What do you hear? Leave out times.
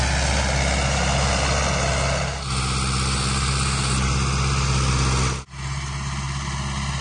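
Ursus C-360 tractor's four-cylinder diesel engine running hard under load at high revs while pulling a cultivator through ploughed soil. The steady engine sound breaks off and jumps in level several times where separate takes are cut together.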